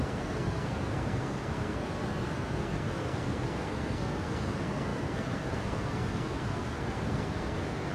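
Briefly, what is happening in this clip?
Steady rushing water, an even unbroken wash of noise with no separate wave breaks, beginning abruptly.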